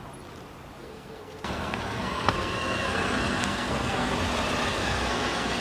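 Steady outdoor street noise with a traffic rumble. It jumps abruptly louder about one and a half seconds in, and a single sharp click comes about a second later.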